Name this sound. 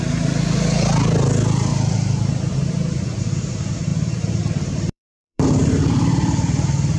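vehicle engine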